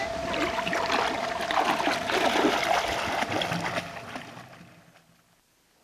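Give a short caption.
Shallow water splashing, with knocks and bumps on a canoe's hull, as two people climb out of it onto a beach, over a steady background hum.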